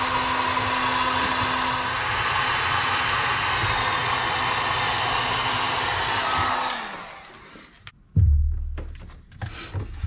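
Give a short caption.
Handheld electric heat gun blowing steadily while heating shrink tubing over wire splices.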